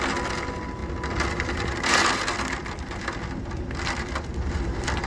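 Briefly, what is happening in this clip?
Heavy hurricane rain and gusting wind, a dense noise that swells and eases in waves.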